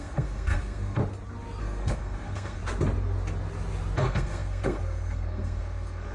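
Footsteps climbing a wooden staircase: a run of separate wooden thuds, about one every half second to a second, the loudest a little past the middle, over a steady low hum.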